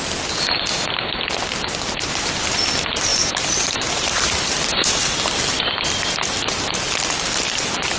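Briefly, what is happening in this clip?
Trail-camera forest sound: faint scattered ticks and rustles in dry leaf litter.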